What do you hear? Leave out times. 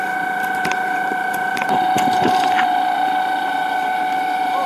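Ship's rescue-boat davit winch heaving the boat up.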